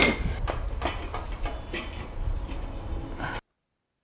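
A metal engine part, a round seal housing, set down with a sharp clank in a metal toolbox drawer among other removed engine parts, followed by lighter clicks and knocks of parts being handled. The sound cuts off abruptly near the end.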